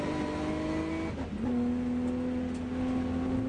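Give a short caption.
Jaguar Broadspeed XJ12C's V12 racing engine under load, heard from the car's onboard camera.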